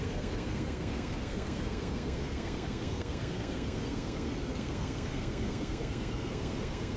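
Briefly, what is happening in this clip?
Floodwater rushing and churning over a dam's overflow weir: a steady, loud wash of turbulent water.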